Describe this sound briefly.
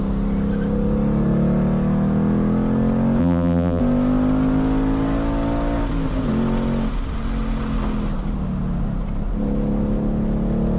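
A 2021 Ford Mustang Mach 1's 5.0-litre V8, heard from inside the cabin at full track pace.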